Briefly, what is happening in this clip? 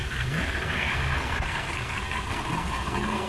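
Car engines revving and accelerating.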